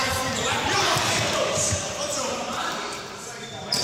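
Repeated thumps of a ball and running feet on a sports-hall floor, with players' voices calling out, all echoing in the large hall. A single sharp knock comes just before the two-second mark, and it grows quieter near the end.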